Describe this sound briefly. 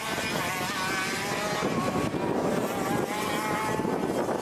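Several two-stroke gearbox racing kart engines running hard on track, their pitch rising and falling as the karts accelerate and slow through the corners.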